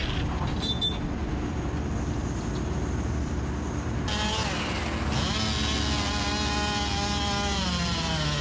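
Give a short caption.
Two-stroke chainsaw cutting through a felled log.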